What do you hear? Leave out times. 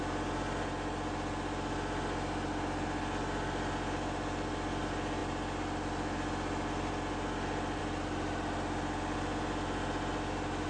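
Miller 400D welder generator's diesel engine running steadily under light load.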